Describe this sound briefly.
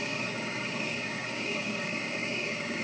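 Wabeco bench lathe running steadily while its turning tool cuts a white acetal rod, making an even whirring noise as a continuous curly chip comes off.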